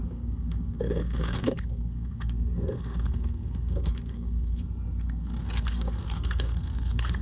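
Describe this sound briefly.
A snap-off utility knife blade shaving thin curls off a white bar of soap: a continuous run of small crackles and scrapes as the flakes peel away.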